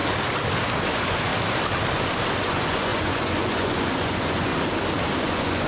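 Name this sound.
waterfall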